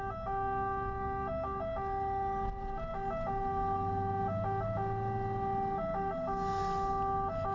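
Fire engine's two-tone siren heard from inside the cab, holding one pitch and flicking quickly to the other and back about every second and a half, over the truck's engine pulling under load. A short hiss about six and a half seconds in.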